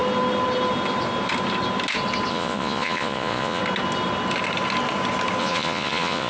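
Light clicks and taps from a diecast model car being handled and set down, the loudest about two seconds in, over a steady low hum with a faint held tone.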